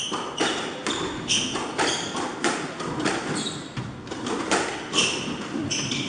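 A squash rally in an echoing court: a rapid run of sharp knocks as the ball is struck by the rackets and hits the walls, mixed with short high squeaks of court shoes on the wooden floor.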